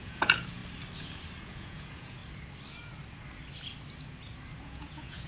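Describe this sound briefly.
Chickens feeding: soft clucking and scattered small ticks of beaks pecking, over a steady low rumble.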